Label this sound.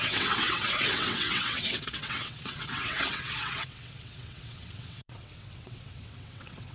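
frying food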